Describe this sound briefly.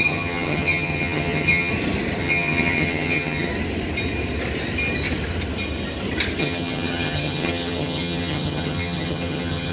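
A diesel locomotive's deep rumble as it passes.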